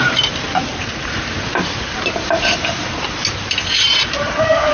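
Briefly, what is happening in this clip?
Knife knocking and cutting on a wooden chopping block through boiled cow intestines, with scattered sharp knocks.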